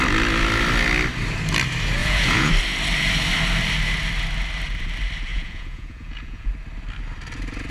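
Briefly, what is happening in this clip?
Dirt bike engine revving up and easing off again and again as it is ridden over a rough dirt track, with a few knocks from the bike over bumps. Wind rushes over the microphone throughout.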